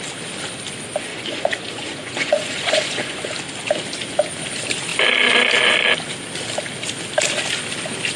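Marshy grassland ambience: a faint steady high insect hum with scattered short clicks and chirps. About five seconds in, a loud buzzy call lasts about a second.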